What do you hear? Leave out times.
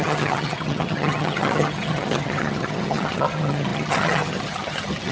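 Lioness growling as she wrestles a wildebeest down by the throat, with repeated thuds and scuffling throughout the struggle.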